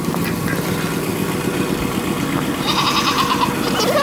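A goat bleating twice: a faint quavering call about three seconds in, then a louder call near the end that drops in pitch as it finishes.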